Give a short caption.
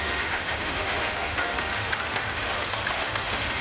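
Double-stack container well cars of a freight train rolling past: a steady rumble of steel wheels on the rails with continual clicking and clattering.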